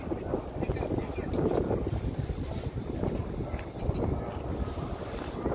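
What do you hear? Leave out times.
Wind buffeting the microphone in a continuous low rumble, with indistinct voices in the background.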